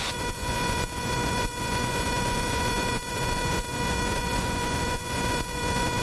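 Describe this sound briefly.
Light aircraft cockpit noise, engine and airflow heard through the intercom, with a steady high stall warning horn sounding during a practice stall.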